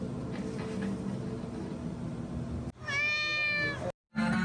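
A domestic cat's loud meow, one drawn-out call about a second long that comes about three seconds in, after a low steady background hum.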